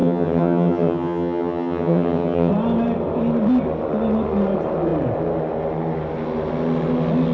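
Several speedway motorcycles racing together, their 500 cc single-cylinder engines running hard. Their engine notes overlap and rise and fall in pitch as the riders go through the bends.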